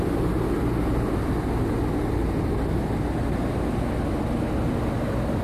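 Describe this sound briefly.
Paint-shop ventilation fan running with a steady, even rushing hum.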